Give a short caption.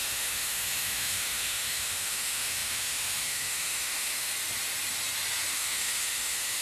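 CNC plasma cutting torch arc hissing steadily as it cuts through steel plate.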